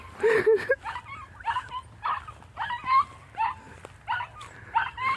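Puppy yipping over and over: short, high yelps about two to three a second, with one louder, lower call about half a second in.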